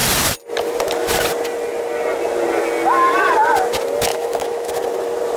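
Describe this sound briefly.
Three short bursts of a DeWalt 20V cordless circular saw cutting plywood.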